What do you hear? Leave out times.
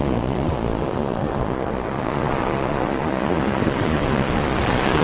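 Surf breaking and washing close around a wader, with wind buffeting the microphone.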